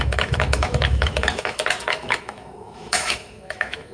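A metal spoon beating a creamy homemade aloe vera hair pack in a glass bowl: rapid clinks and scrapes against the glass that thin out after about two seconds, with one louder clink a little after three seconds.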